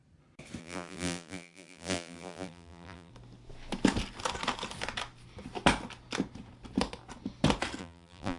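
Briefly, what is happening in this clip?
Cardboard shipping box being opened and unpacked.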